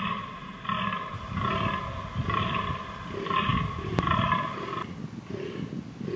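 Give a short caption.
Fallow deer buck groaning in the rut.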